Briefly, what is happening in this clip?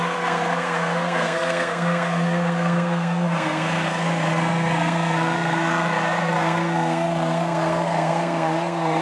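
Diesel pickup truck engine held at high revs under heavy load as it drags a weight-transfer pulling sled down the track, a loud steady drone with only slight wavers in pitch.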